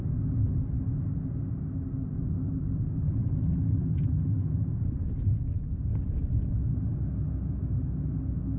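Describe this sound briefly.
Car driving along a winding road: steady engine and tyre noise, heavy in the low end, with a constant hum and a few brief clicks.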